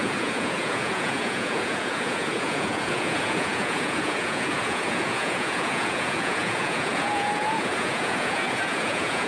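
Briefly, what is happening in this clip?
Fast, muddy river rushing steadily beneath the bridge: a loud, even wash of flowing water.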